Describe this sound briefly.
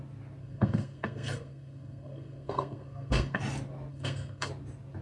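Knife blade scraping across a plastic cutting board and clinking against a ceramic bowl as cut shallots are swept into it: a string of short scrapes and knocks.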